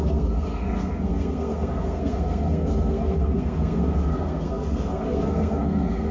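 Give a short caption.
Spartan high-pressure sewer jetter running with its Warthog rotating root-cutting nozzle spraying and spinning inside the drain pipe.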